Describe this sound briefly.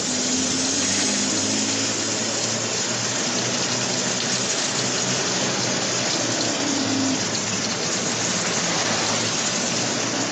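Homemade electric quadricycle with two 350 W hub motors driving on a wet road: a steady hiss of tyres on the wet surface, with a motor whine that slowly rises and falls in pitch several times.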